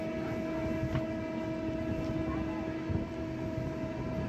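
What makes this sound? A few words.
train horn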